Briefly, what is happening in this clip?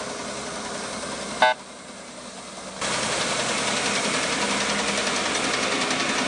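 Diesel engine of a water tanker truck running as it sprays water on a dirt road, with a steady hiss over the engine.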